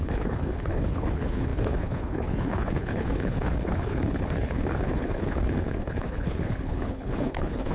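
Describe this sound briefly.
Motorcycle riding at steady road speed: wind rushing over the microphone, with the bike's engine running evenly underneath.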